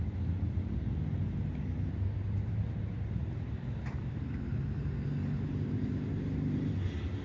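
Steady rumble of car traffic on a busy city avenue, swelling slightly as a vehicle passes about two-thirds of the way in.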